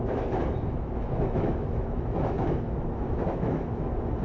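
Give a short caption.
Abukuma Express AB900 series electric train running, heard from inside the car: a steady rumble of wheels on rail with irregular rail-joint clacks.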